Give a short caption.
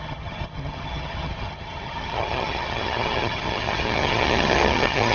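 Electric InterCity 225 express with Mk4 coaches approaching and running past close by.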